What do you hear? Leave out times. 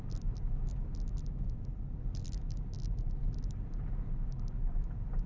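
Car driving on a dirt and gravel track, heard from inside the cabin: a steady rumble of engine and tyres on the loose surface, with frequent clicks and rattles.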